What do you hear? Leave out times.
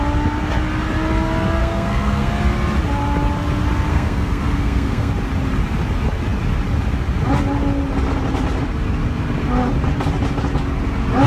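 Lamborghini Huracán LP610-4's V10 engine through a Fi Exhaust valvetronic catback, holding a steady note.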